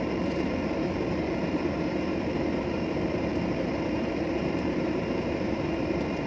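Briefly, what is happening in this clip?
Steady drone of a ship's running machinery, an even hum that does not change.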